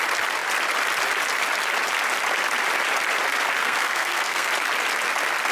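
Studio audience giving a standing ovation: steady, dense applause.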